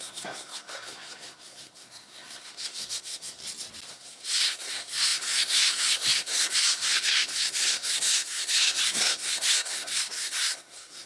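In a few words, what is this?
scraping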